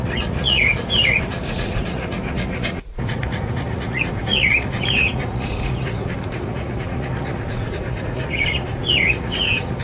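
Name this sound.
bird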